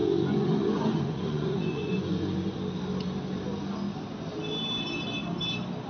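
Busy street ambience dominated by road traffic, with a vehicle engine running steadily. A high-pitched tone comes in about two thirds of the way through and lasts to the end.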